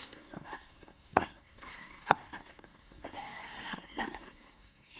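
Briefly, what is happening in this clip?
Insects droning steadily at a high pitch.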